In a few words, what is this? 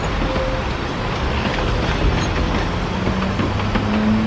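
steam train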